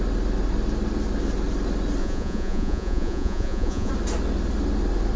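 Car engine idling with a steady low hum, heard from inside the car, with one brief click at about four seconds in.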